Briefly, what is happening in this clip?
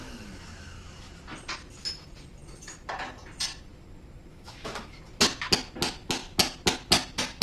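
Shop vacuum running steadily.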